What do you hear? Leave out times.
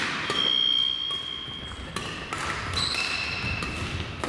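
Badminton rally on an indoor court.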